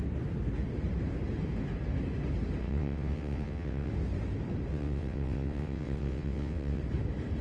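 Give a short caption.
Freight cars rolling across a steel trestle: a steady, dense rumble of wheels on rail with some clickety-clack.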